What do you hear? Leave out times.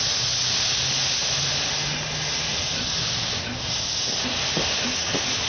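15-inch gauge miniature steam locomotive.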